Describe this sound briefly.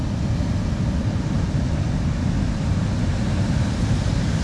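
Surf breaking and washing up onto a boulder beach, with wind rumbling on the microphone: a steady wash of noise whose tone shifts abruptly a few times.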